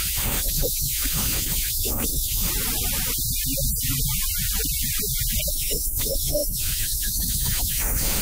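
Steady low electrical mains hum on the audio track.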